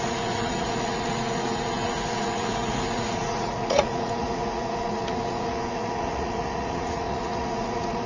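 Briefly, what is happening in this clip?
Hot air rework station blowing steadily while desoldering surface-mount diodes from a circuit board.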